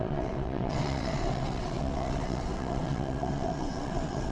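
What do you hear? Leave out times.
Inside the carriage of an elevated electric train on the move: a steady rumble and hum of wheels and motors.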